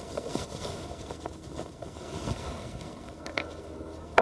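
Small clicks and handling noise from working out the Torx screws that hold a truck's mass airflow sensor in the intake, with one sharp, loud click near the end.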